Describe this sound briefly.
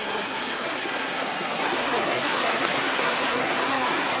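Sea surf washing and foaming over shoreline rocks.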